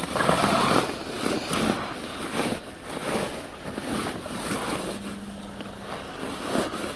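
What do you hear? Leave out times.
Handfuls of hay scrubbing and rustling against the wet rubber of an inflatable boat as its floor and sides are wiped out, in repeated strokes.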